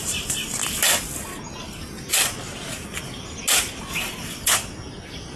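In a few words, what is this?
shovel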